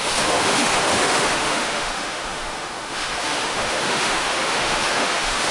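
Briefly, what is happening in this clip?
Sea waves.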